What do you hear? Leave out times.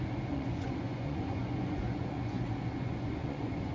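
Steady cabin drone inside a Boeing 777-300ER at the front of the cabin, its GE90 engines at idle with the air conditioning running, while the aircraft waits for takeoff. A few faint ticks sound over it.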